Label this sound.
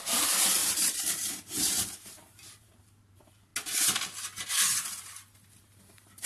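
snow shovel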